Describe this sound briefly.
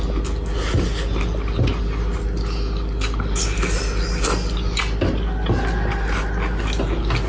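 Close-miked eating sounds: chewing and mouth smacks as rice and meat are eaten by hand, with scattered short sharp clicks from fingers and food against metal plates, over a steady low hum.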